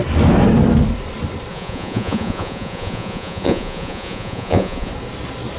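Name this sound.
bottle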